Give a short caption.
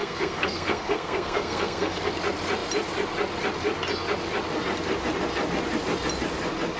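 Steam locomotive chuffing in a steady rhythm with hissing steam.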